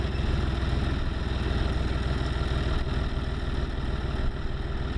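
A John Deere tractor's diesel engine running steadily at idle, a dense low rumble with a fast, even beat of firing pulses.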